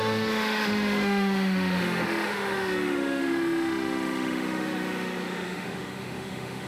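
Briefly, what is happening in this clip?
C8 Corvette's 6.2 L LT2 V8 breathing through aftermarket headers and exhaust.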